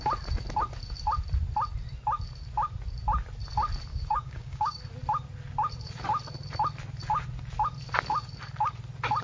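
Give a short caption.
White-breasted waterhen calling.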